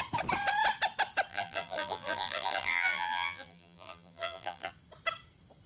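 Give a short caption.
Chickens clucking in repeated loud bouts, with a rooster crowing.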